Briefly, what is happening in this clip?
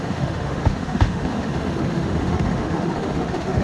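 Bamboo train (norry) running along the rails: a steady engine and rattling rumble from the moving platform and wheels, broken by a few sharp clacks.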